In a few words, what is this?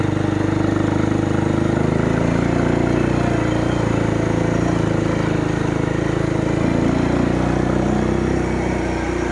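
motorcycle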